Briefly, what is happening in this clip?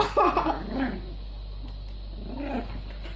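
Yorkshire Terrier puppy making a few short, pitched vocal sounds while it mouths a chew, over a steady low hum.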